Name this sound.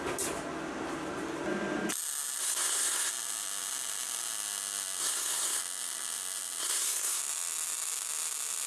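arc welding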